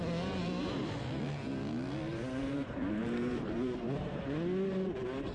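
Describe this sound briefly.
Dirt bike engine heard from the bike itself, revving hard under acceleration, its pitch climbing and dropping back several times as the rider works through the gears.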